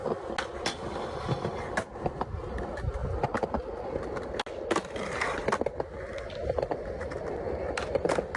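Skateboard wheels rolling over smooth concrete with a steady rumble, broken by a string of sharp clacks as the board strikes the ground. There is a cluster of clacks about midway as the board rides along the edge of a concrete ledge, and another near the end.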